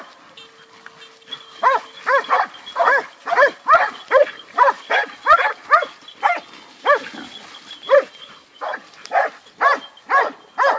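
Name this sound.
dog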